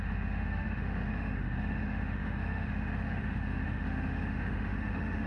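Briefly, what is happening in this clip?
A 305 cubic-inch sprint car V8 with mechanical fuel injection, idling steadily.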